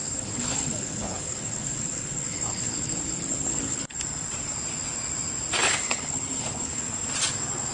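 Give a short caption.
Insects trilling.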